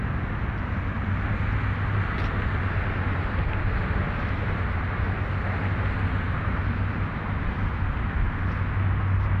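Steady outdoor background noise, an even rushing with a constant low hum underneath.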